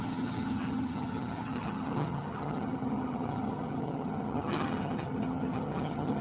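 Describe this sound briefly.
Large Doosan tracked excavators' diesel engines running steadily under working load, with occasional knocks and scrapes of rock against the bucket.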